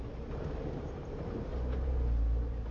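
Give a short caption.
Jeep crawling over rock with its engine running steadily, scattered knocks and rattles from the body and suspension, and several deep rumbles that swell and fade.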